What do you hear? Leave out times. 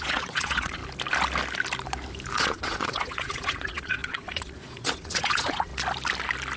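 Hands sloshing and splashing in shallow muddy water, with irregular trickles and splatters, as mud snails are groped for and scooped out. A steady low hum runs underneath.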